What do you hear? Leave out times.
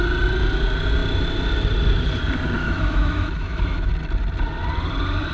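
Electric drive motor and drivetrain of a 1/10-scale F1/10 race car whining, the pitch repeatedly rising and falling as the car speeds up and slows through the turns. Underneath is a heavy low rumble of chassis vibration picked up by the car-mounted camera, with a few sharp clicks.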